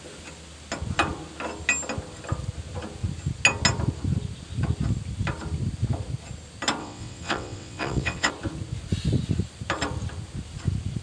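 Irregular metallic clicks and clanks of a cut-down 36 mm spanner working a hydraulic hose fitting on an excavator, loosening it to replace a broken O-ring.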